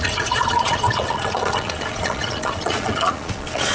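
A drink being poured from a bottle into a glass tumbler: liquid trickling and splashing into the glass, with many small drips and clicks.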